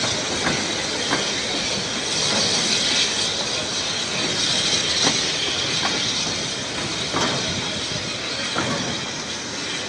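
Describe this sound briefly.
Saddle tank steam locomotive hauling a short freight train slowly past.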